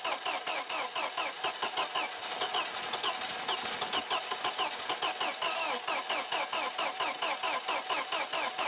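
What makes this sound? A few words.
car engine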